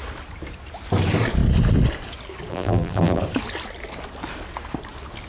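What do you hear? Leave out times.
Canoe paddle strokes in still river water.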